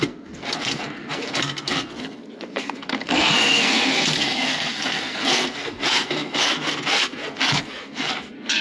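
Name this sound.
scraping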